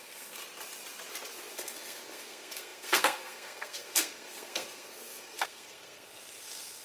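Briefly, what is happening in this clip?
White paperboard cake boxes being folded and handled by gloved hands.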